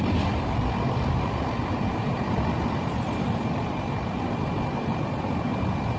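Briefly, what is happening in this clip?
Steady background rumble with a faint, thin high-pitched tone held throughout.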